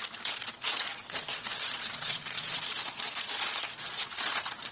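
Clear plastic bag crinkling and rustling as hands open it and pull out a stack of wooden picket-fence pieces, a steady run of irregular crackles.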